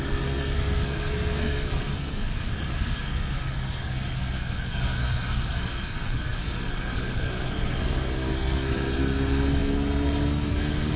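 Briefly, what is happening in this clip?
BMW R1150GS Adventure's flat-twin boxer engine running at road speed under a steady rush of wind.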